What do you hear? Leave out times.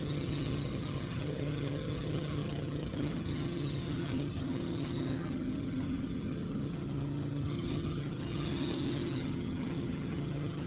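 Single-cylinder Honda trail motorcycle running at moderate, fairly steady revs while being ridden, the pitch rising and falling a little, with frequent rattles and clicks over the rough trail.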